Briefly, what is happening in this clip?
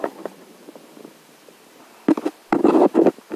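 Kitchenware being handled: a run of light clattering clicks and knocks.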